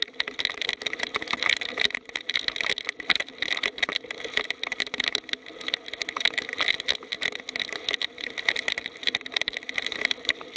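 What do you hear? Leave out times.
Heavy rain falling steadily: a dense, unbroken hiss of countless drops.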